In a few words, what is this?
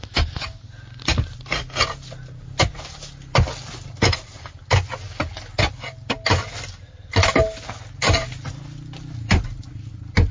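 pickaxe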